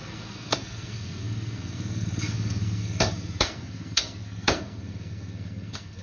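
A knife chopping into a large parrotfish on a wooden log block. There are five sharp chops: one about a second in, then four in quick succession past the middle. Under the chops a low engine hum swells and fades in the middle.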